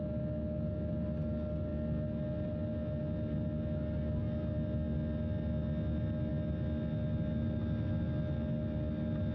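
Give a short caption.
Boeing 737's CFM56-7B turbofan engines at takeoff power, heard inside the passenger cabin as the jet lifts off and climbs: a steady rushing noise with several steady humming tones.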